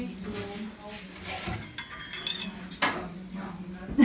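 Porcelain tableware clinking: a teaspoon and cup knocking against a china saucer, two sharp clinks about two and three seconds in, the first with a bright ring.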